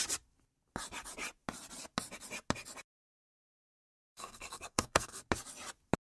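Marker writing: short, scratchy strokes with sharp ticks, in a run of about three seconds, then, after a pause of about a second, a second run of under two seconds.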